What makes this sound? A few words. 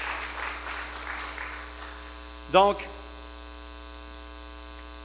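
mains hum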